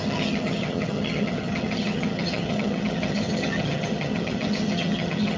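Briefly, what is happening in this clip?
A small electric machine humming steadily with a fast, even rattle.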